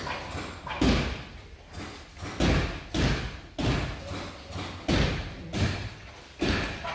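Footsteps walking over burnt debris on a concrete floor: a thud and a crunch of loose rubble with each step, a little more than one step a second.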